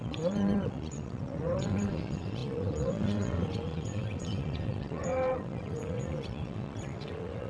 Nebraska, USA - End of the afternoon in a field, in Nebraska
Cows and bulls calling and mooing, bird singing, the end of the afternoon in the countryside... Recorded around a pound in the countryside of Nebraska (USA), at the end of the day. Sound recorded by a MS setup Schoeps CCM41+CCM8 Sound Devices 788T recorder with CL8 MS is encoded in STEREO Left-Right recorded in may 2013 in Nebraska, USA.
19 May 2013, 18:00